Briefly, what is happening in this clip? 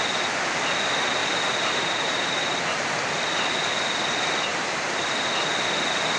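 Heavy rain falling steadily, an even hiss.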